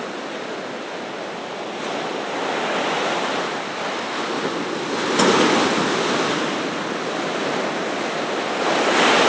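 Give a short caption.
Ocean surf: waves breaking and washing toward shore in a continuous rush, swelling into louder crashes several times.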